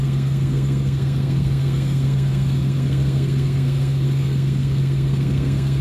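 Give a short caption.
Helicopter rotor and engine heard from inside the cabin: a loud, steady drone with a strong low hum.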